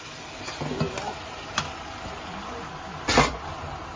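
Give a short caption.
Chunks of raw meat being put by hand into a metal pot.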